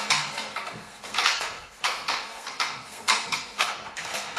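Wooden pucks being shot and slid across a homemade pucket board of recycled floorboards and plywood, clacking against the board and each other in quick, irregular clacks.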